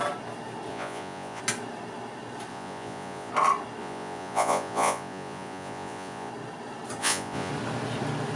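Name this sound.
utensils on pot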